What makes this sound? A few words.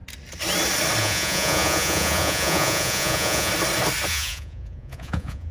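cordless drill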